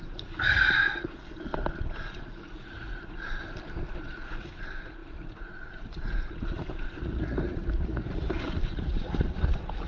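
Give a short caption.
Stand-up paddleboard being paddled through seawater.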